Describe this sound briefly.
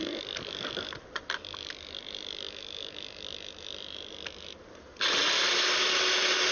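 Reciprocating saw cutting open an animal's head.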